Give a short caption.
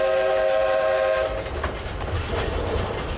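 Narrow-gauge steam locomotive: a rush of steam hissing.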